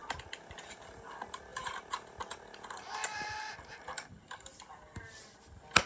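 RCA portable DVD player's disc drive clicking and ticking irregularly while it loads and reads a disc, with a brief whir about two and a half seconds in and two sharp, loud clicks about five and a half seconds in.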